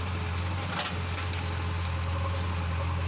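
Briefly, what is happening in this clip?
JCB 3DX backhoe loader's diesel engine running steadily.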